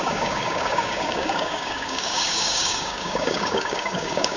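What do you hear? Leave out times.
Scuba diver's regulator breathing heard underwater.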